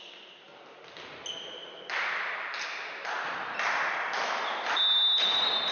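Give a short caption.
Volleyball match in a sports hall: a ball thudding and bouncing on the wooden floor, with echoing knocks and players' shouts.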